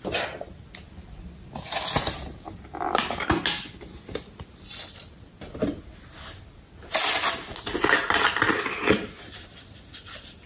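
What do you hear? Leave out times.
Small plastic packets of glitter and sequins crinkling and tearing open, heard as a string of short rustling bursts.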